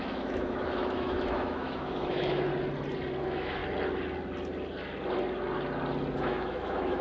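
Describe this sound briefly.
A Consolidated PBY-5A Catalina's two Pratt & Whitney R-1830 Twin Wasp radial engines and propellers at takeoff power, a loud steady drone that pulses slowly as the aircraft rolls and climbs away.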